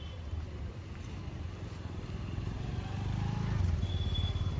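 Busy street traffic: motorcycle and car engines running past, growing louder from about three seconds in as a vehicle passes close.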